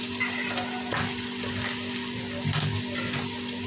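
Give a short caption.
Breaded fish frying in hot oil in a pan: a steady sizzle with a few sharp clinks of a utensil on the pan.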